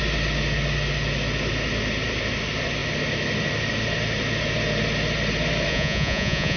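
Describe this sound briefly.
The B-25 Mitchell bomber's twin Wright R-2600 Cyclone radial engines and propellers droning in flight, heard from inside the fuselage.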